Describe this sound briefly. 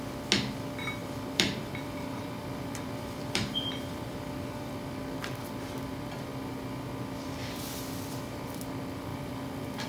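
A steady mechanical hum from a kitchen appliance with a few fixed pitches.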